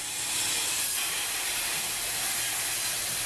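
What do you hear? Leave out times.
Wravor band sawmill running and cutting a log as the operator's saw head travels along it: a steady, loud hiss of sawing over a low machine hum, with a few sharp knocks.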